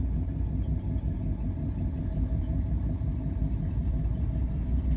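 A 1994 Chevrolet S10 pickup's 4.3-litre V6 engine idling steadily.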